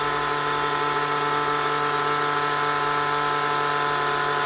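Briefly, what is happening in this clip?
Small electric motors of a homemade magnetic heater rig, its DC water pump among them, running with a high steady whine.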